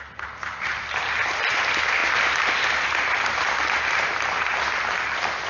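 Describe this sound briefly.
Congregation applauding.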